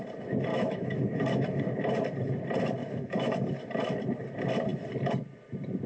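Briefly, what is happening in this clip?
Dirt bike being worked in place.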